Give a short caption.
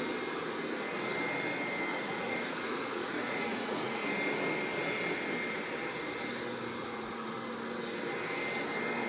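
Kirby G5 upright vacuum running steadily with a high whine. Its motor is one the owner says is getting weak and lacks power.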